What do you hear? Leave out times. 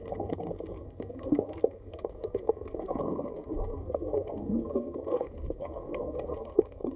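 Muffled underwater sound of moving water, with faint scattered clicks throughout.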